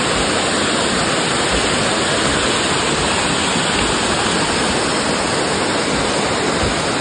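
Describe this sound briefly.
Rushing water of a rocky river, white water tumbling over boulders: a steady, even rush, with a few short low bumps now and then.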